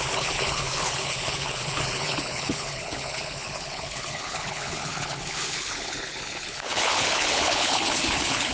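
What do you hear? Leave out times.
Irrigation water from a pump-fed pipe. It pours into a plastic drum.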